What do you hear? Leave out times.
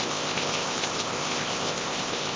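Steady rain falling on water: an even hiss of countless drops that holds the same strength throughout.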